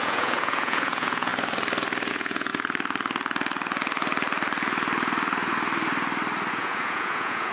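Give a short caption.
Road traffic from a multi-lane city road: a continuous hum of tyres and engines, swelling and fading as cars pass one after another.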